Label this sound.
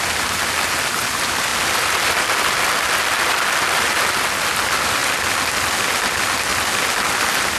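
rain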